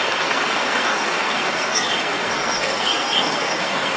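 Steady traffic noise from a crowd of motorcycles waiting at a railway level crossing, with a few faint high chirps in the middle.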